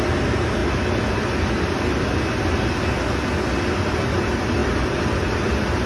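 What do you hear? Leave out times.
Amtrak San Joaquin train's bilevel passenger coaches rolling slowly past the platform with a steady rumble and low hum.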